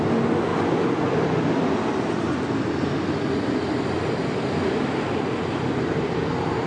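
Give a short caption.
Road traffic on a city street: cars and motor scooters passing, a steady mix of engine and tyre noise.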